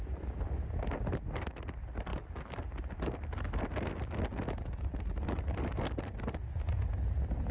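Wind buffeting the microphone: a loud, uneven rumble that surges in irregular gusts.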